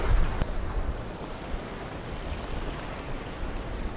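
Small waves washing onto a sand beach, with wind gusting over the microphone, heaviest in the first second. A single sharp click about half a second in.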